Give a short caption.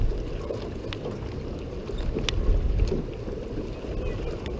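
Wind buffeting the microphone over choppy lake water lapping at a dock, a steady low rumble with scattered light clicks and splashes.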